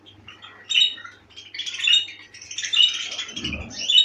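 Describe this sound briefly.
A cage of budgerigars chattering, a continual run of short high chirps and squawks, with a few soft low bumps among them.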